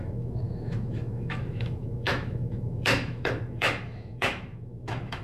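The plastic screen bezel of an Acer Aspire ES 15 laptop is being pried off by hand, its hidden retaining clips snapping loose one after another. It comes as a series of about ten sharp plastic clicks, the loudest a little after three seconds in.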